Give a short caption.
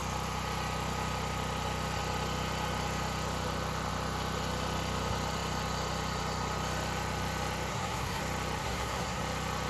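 Westinghouse WGen5300 portable generator's single-cylinder four-stroke engine running steadily at constant governed speed.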